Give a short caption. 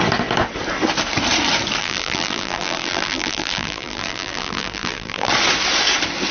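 A taped cardboard box being opened by hand: packing tape pulled off and cardboard flaps scraping and rustling, with many irregular crackles and snaps.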